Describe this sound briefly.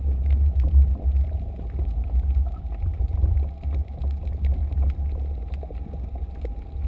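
Muffled underwater sound from a speargun-mounted camera in its housing as the gun is swum over a reef: a low rumble of water moving past the housing that swells and fades irregularly, with scattered faint clicks.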